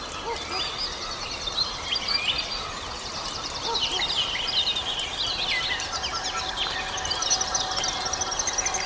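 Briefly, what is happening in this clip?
Several small birds singing and calling at once: quick high trills and chirps overlapping over a faint steady outdoor background.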